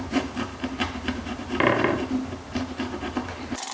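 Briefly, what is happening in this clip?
Hand scraping on oak veneer: a few separate strokes of a thin pointed tool dragged along a groove to lift leftover paint.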